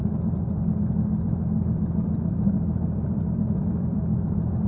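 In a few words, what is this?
aircraft engine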